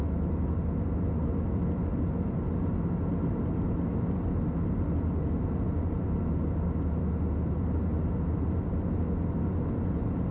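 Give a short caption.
Steady, even drone of an Airbus A321's engines heard inside the cabin from a window seat by the wing, with faint steady tones over a low rumble.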